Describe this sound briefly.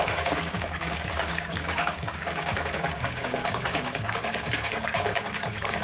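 Soapy water sloshing and splashing as a soft plush toy is scrubbed by hand in a filled sink.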